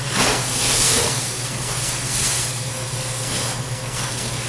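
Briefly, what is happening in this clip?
Plastic wrapping and packaging rustling and crinkling in bursts as plastic-wrapped sofa pieces are pulled from their shipping box, with a couple of knocks. A steady low hum runs underneath.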